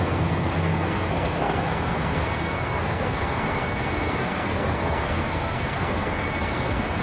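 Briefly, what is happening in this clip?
A train at a station: a steady, loud rumble of running machinery with a faint, continuous high whine over it.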